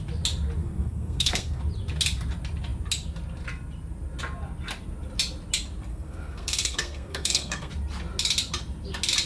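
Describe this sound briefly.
Hand ratchet wrench clicking in short runs of strokes with pauses between, as bolts are worked on an engine.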